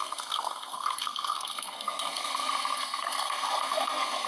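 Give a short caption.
Coffee machine running: a steady watery hiss with small irregular gurgles.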